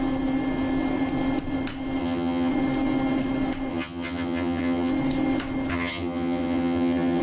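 Steady hum of a forge running at a low setting, with scattered light metallic clicks and scrapes as a steel coil spring is unwound in the anvil's hardy hole and handled.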